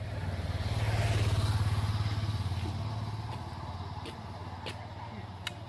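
Motorcycle engine running on the road, growing louder to a peak about a second in and then fading away as it passes and recedes.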